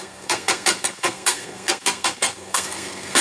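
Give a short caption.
Metal spatula chopping and scraping scrambled eggs and bacon on a steel flat-top griddle.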